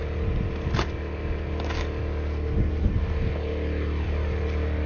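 An engine running steadily at a constant speed, with a couple of light knocks about one and two seconds in.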